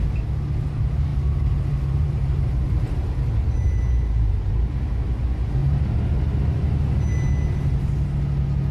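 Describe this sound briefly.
Volvo B9TL double-decker bus's six-cylinder diesel engine and drivetrain, heard from inside the passenger cabin while driving. It makes a steady low drone that shifts in pitch and level several times as the bus changes speed, over road noise.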